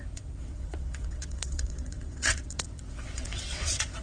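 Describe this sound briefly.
Plastic opening pick worked into the seam between a Samsung Galaxy S10+'s back cover and frame to break the adhesive: irregular sharp clicks, ticks and scraping.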